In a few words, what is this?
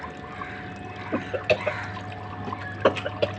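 floor scraping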